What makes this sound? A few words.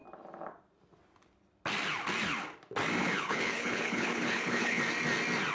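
blender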